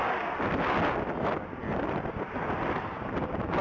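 Wind buffeting a body-worn camera's microphone: a loud, steady rushing noise.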